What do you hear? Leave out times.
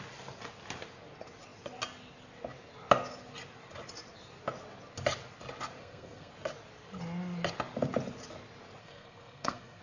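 Wire whisk mixing batter in a stainless steel bowl, with irregular clinks and knocks of the whisk against the bowl.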